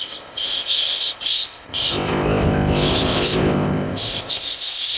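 Birds chirping in short repeated bursts. About two seconds in, a broad, steady rushing noise joins them, as from nature ambience.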